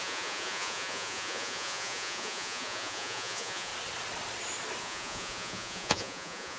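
Steady rush of water spilling over from one swimming pool into a lower pool, with a single sharp click about six seconds in; the sound cuts off abruptly just before the end.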